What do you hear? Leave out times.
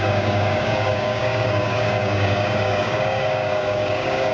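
John Deere 7400 self-propelled forage harvester running steadily under load as it picks up and chops grass for silage, with a Valtra tractor running alongside as it takes the chopped grass into its trailer.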